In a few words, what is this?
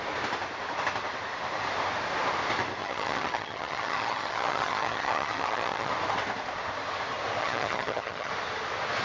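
passenger train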